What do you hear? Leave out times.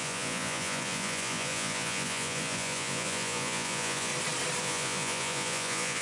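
A 1922 T-bucket hot rod's engine idling steadily, with no revving.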